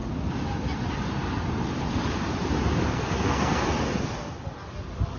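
Small waves breaking and washing up the sand at the shoreline, with wind rumbling on the microphone. The sound eases off about four seconds in, and there is a brief thump just before the end.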